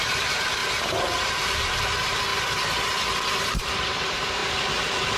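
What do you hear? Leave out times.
Steady sizzling hiss from a pot cooking over a wood fire.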